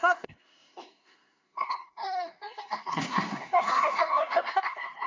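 A person laughing hard in quick repeated bursts, briefly at the start and again for a couple of seconds from about two and a half seconds in. A steady hum comes in near the end.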